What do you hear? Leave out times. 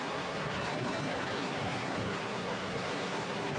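Mountain river rapids rushing steadily over rocks, with wind buffeting the microphone in low bumps.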